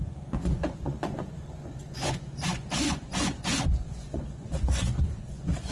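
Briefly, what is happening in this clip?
Irregular knocks, clicks and rubbing from hand work at the floor of a truck cab, with a few sharper thumps.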